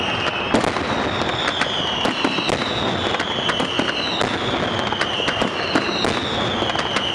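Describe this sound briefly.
Daytime fireworks: a steady barrage of firecracker bangs and crackling.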